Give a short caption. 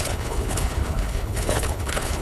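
Bicycle riding along a paved trail, heard from a bike-mounted camera: a steady low rumble of wind on the microphone and tyre noise, with scattered clicks and rattles from the bike.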